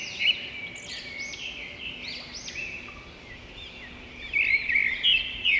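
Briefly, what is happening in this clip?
Small birds chirping in repeated clusters of quick, high notes.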